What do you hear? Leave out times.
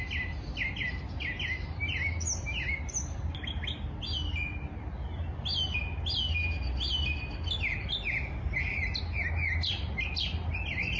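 Songbirds chirping and singing, a steady stream of short, quick high calls that overlap at times, over a faint steady low rumble.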